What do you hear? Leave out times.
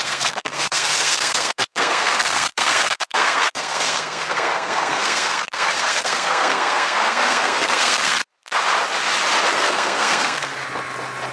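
Snowmobiles running in deep powder.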